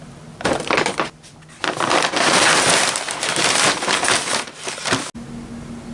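Kraft-paper shopping bag and paper-wrapped packages rustling and crinkling as the packages are tipped out and slide onto a table. A short rustle about half a second in, then a longer, louder stretch of paper crinkling that stops suddenly near the end.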